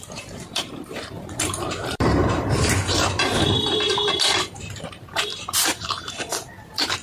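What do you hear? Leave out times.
Close-up chewing and wet mouth clicks of someone eating fish curry and rice by hand.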